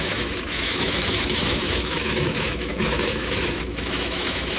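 Packaging crinkling and rustling as it is handled by hand, in quick irregular crackles.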